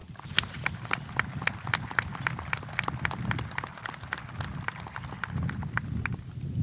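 Scattered applause: a small number of people clapping in sharp, irregular claps that die away about six seconds in, with a low wind rumble on the microphone near the end.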